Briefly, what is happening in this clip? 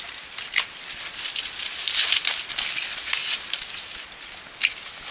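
Hand pruning shears snipping through grape cluster stems as clusters are thinned off the vine.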